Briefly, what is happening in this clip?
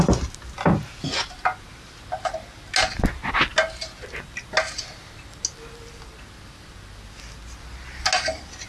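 Hands patting and stretching a soft, buttered sheet of dough in a metal baking pan: quiet slaps, taps and rubbing against the pan.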